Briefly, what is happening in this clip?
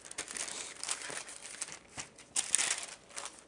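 Parchment paper crinkling and rustling as it is handled, among soft rubbing of hands and dough on a pastry mat.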